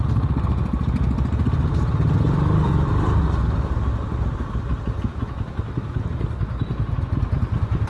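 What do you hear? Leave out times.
Motorcycle engine running at low speed, its note rising and easing as the rider threads a narrow lane.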